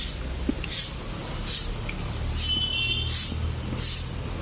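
Broom sweeping paved ground: short, even swishes about every two-thirds of a second, over a low steady rumble.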